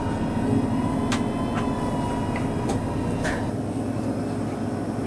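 Steady equipment hum with a thin high whine that stops about three and a half seconds in, and a few faint clicks.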